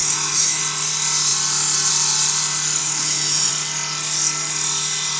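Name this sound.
wood lathe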